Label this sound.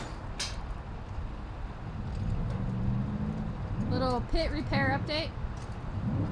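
hand tools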